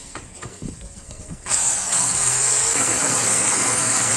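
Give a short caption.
Electric hand drill drilling into a black plastic washing-machine control panel.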